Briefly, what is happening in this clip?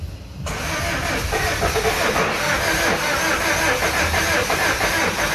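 Mazda 2.2 Skyactiv-D diesel engine cranking on its starter motor without firing.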